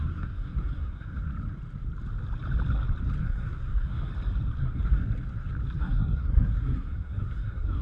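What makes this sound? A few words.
kayak paddling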